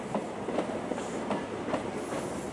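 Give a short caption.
A CrossCountry High Speed Train's coaches rolling past, their wheels clicking rapidly and irregularly over the rail joints under a continuous rumble.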